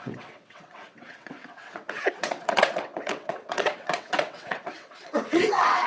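A staged fight on a carpeted floor: rustling and quick thuds of bodies struggling, with heavy panting breaths. A louder, breathy outburst comes near the end.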